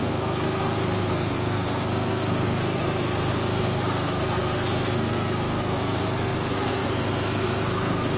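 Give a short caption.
Chopper-shredder machine running steadily, a constant low hum with a few steady higher tones over it.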